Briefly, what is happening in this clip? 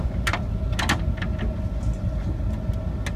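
A tugboat's diesel engine rumbling steadily while under way.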